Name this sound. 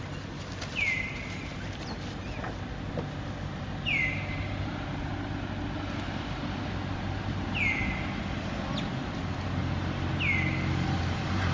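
vehicle engine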